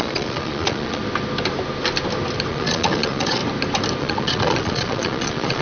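Quick, irregular light metallic clicks and ticks from a hand tool working a bolt inside a rusty steel dashboard. A steady low workshop hum runs underneath.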